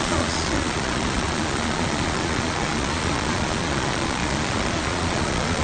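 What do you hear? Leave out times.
Steady rush of water sheeting up and over a FlowRider surf simulator, a constant noise, with faint voices in the background.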